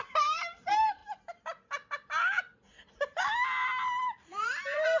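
A young child squealing and shrieking with laughter: a quick run of short, high squeals, then one long shriek about two and a half seconds in, and more rising squeals near the end.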